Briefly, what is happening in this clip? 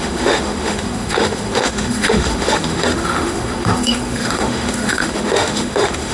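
Close-up biting and chewing of wet chalk: irregular crunchy clicks as the soft chalk breaks, with wet mouth and lip sounds between bites.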